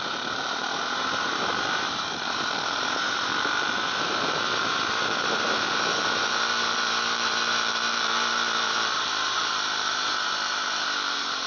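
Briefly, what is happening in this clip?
KTM 250 dirt bike engine running under way.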